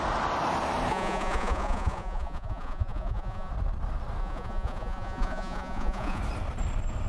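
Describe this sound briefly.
Articulated lorries, a Renault T tractor unit among them, driving past close by: diesel engine rumble and tyre noise.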